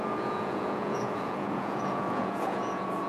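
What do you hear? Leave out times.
Running noise heard inside the motor car of a JR East 205 series electric train: a steady rumble of wheels on rail under the whine of the traction motors and gears. The whine slides slowly lower in pitch as the train loses speed.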